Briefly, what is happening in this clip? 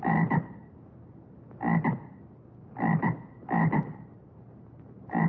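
A frog croaking.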